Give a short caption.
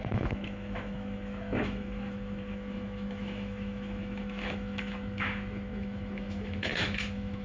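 Stiff card lantern panels and plastic wrapping being handled.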